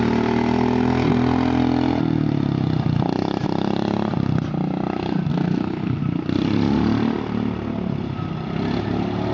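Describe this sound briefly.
Two garden tractors' engines running hard as they race, the engine note rising and falling over and over as they speed up and ease off.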